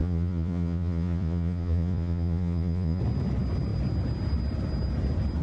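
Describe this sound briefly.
Helicopter in flight heard from inside the cabin: the steady drone of the rotor and engine, with a thin high whine held throughout.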